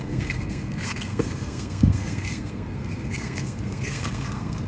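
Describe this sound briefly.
A sheet of paper being rolled into a cone by hand: on-and-off rustling and crinkling.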